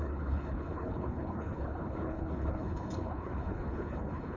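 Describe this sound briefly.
Steady low hum of room tone, with a few faint clicks and light rustling as a comb is handled and run through short hair.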